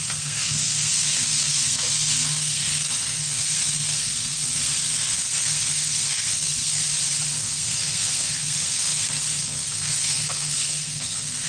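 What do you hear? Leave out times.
Vegetable fried rice sizzling on a teppanyaki iron griddle, with a metal spatula scraping and tapping as it is stirred.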